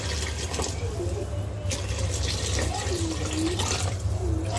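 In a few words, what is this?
pouring water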